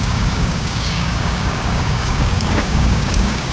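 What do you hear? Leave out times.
A cat chewing and crunching thin kolomikta kiwi vine twigs, with scattered sharp clicks and snaps over a steady low rumble.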